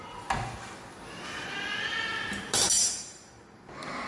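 Kitchen utensils and dishes clinking: a light clink about half a second in, then a louder, brief clatter just under three seconds in. A faint wavering tone sounds between them.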